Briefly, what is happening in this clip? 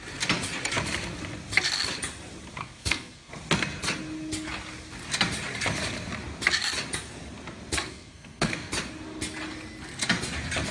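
Vacuum blood collection tube assembly machine running: a busy, irregular clatter of clicks and knocks from its moving parts and plastic tubes.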